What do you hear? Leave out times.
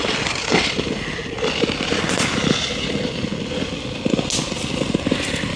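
Ice skate blades scraping and gliding over natural lake ice.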